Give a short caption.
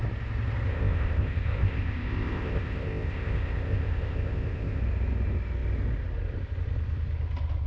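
Yamaha XT1200Z Super Ténéré's parallel-twin engine running under way.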